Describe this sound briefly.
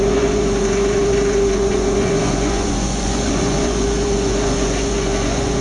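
Electric foam shredder running steadily, grinding sheets of expanded polystyrene (EPS) foam fed into its hopper: a constant motor hum over a continuous rough grinding noise.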